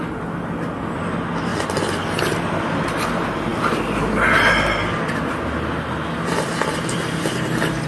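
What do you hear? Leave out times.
A person drinking soup from a cup-noodle cup and eating the noodles: scattered sips, slurps, swallows and small clicks, over a steady low hum.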